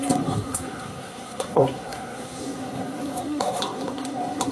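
Knife and fork scraping and clinking on a ceramic dinner plate while food is cut, with one sharp, loud clink about two seconds in.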